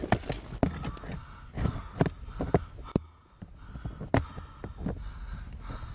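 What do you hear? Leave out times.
Boots crunching and scuffing over loose rock rubble, an irregular run of knocks and crunches.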